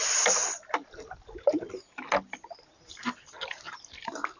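A short splash as a bamboo pole is worked in river water from a bamboo raft, followed by scattered small knocks and drips.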